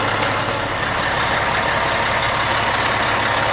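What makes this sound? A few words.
truck engine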